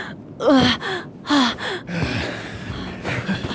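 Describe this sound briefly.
A boy panting hard, gasping for breath after running.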